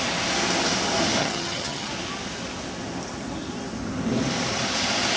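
Rushing noise of wind and sea water, easing a little a couple of seconds in and swelling again near the end.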